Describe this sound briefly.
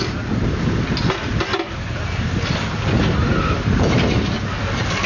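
JCB 8014 CTS mini excavator's small diesel engine running steadily, with gravel crunching and scraping now and then as its bucket digs.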